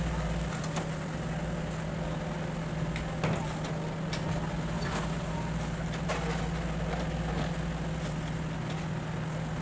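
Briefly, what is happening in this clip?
Tatsuo JP75-8 mini excavator's Yanmar four-stroke inline diesel running steadily as it digs mud.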